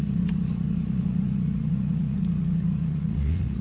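An engine running steadily at constant speed, with a strong, even hum. A little before the end there is a brief, lower and louder surge before it settles back.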